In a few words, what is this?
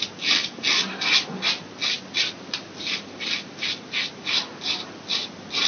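safety razor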